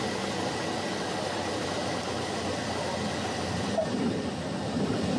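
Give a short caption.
Piper PA-28's piston engine and propeller running, heard inside the cabin as a loud, steady, noisy drone.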